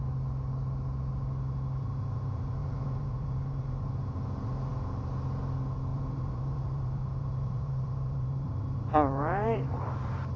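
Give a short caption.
Piper Saratoga's six-cylinder piston engine and propeller at full takeoff power, heard from inside the cockpit. It holds a steady drone with an even low hum through the takeoff roll, lift-off and initial climb.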